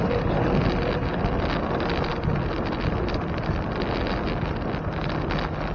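Wind buffeting the microphone of a camera riding on a moving bicycle: a steady low rush of noise.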